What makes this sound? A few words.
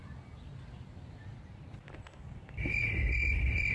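cricket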